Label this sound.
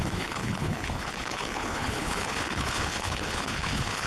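floodwater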